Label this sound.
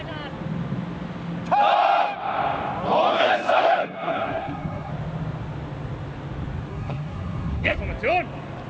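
shouted command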